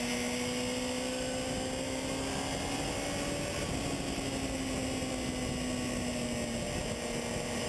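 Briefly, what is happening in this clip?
Sport motorcycle engine running hard at high revs under heavy wind rush.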